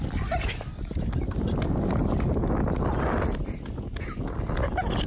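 Wheels of a pulled collapsible wagon rolling over asphalt: a continuous rumble with rapid rattling clicks, loudest around the middle.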